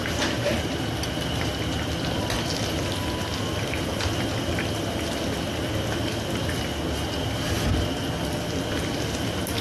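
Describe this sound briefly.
Breadcrumbed cutlets shallow-frying in hot oil and ghee: a steady sizzle with small crackling pops. A few knocks of steel tongs against the pan.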